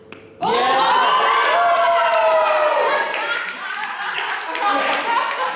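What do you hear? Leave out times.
A few faint clicks of balls on the play mat.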